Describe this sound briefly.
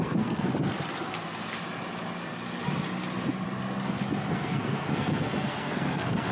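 Wind buffeting a moving microphone: a steady rushing noise.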